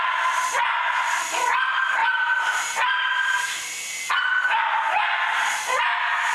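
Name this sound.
dog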